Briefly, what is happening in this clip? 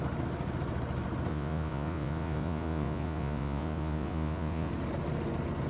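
Small engine of a wooden river longboat running steadily under way.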